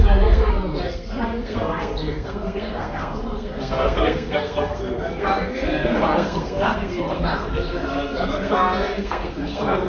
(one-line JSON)
{"title": "berlin, manteuffelstraße: club - the city, the country & me: exibition of heiner weiss", "date": "2015-03-22 00:18:00", "description": "field recordings and photo exibition of heiner weiss\nthe city, the country & me: march 22, 2015", "latitude": "52.50", "longitude": "13.43", "altitude": "40", "timezone": "Europe/Berlin"}